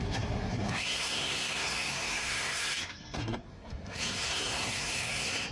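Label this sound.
circular saw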